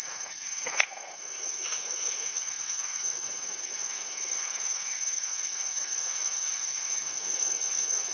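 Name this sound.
insect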